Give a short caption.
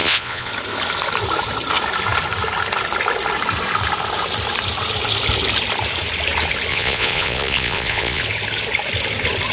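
Water trickling steadily in a garden pond.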